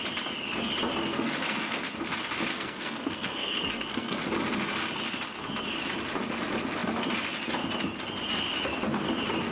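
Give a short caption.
Dense New Year's fireworks barrage: firecrackers, rockets and fountains going off nonstop in a thick, continuous crackle of bangs.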